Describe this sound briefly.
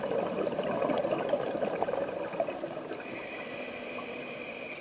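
A scuba diver breathing through a regulator underwater.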